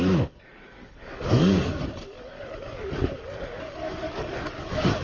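Sur Ron Ultra Bee electric dirt bike's motor whining up and down in two short throttle bursts near the start, then running low under rough, scrapy trail noise with a few knocks.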